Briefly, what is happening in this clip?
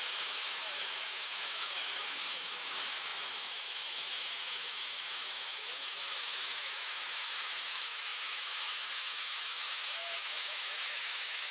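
MÁV Class 424 steam locomotive running with a low rumble.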